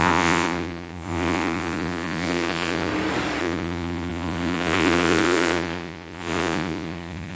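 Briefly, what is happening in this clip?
Monster truck engine revving hard in repeated surges, its pitch rising and falling as the truck is thrown around the dirt floor and pulled up onto its rear wheels.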